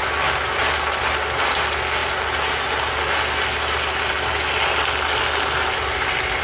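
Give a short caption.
Shredded cabbage sizzling as it is sautéed in a frying pan and tossed with a wooden spatula.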